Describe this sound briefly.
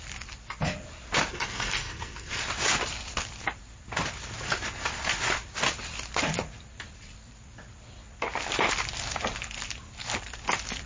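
Packaging being handled: crinkling and rustling in irregular bursts.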